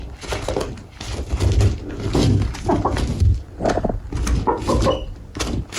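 Young hens clucking while they peck eggshell from a hand, with quick irregular taps and crunches of beaks on the shell.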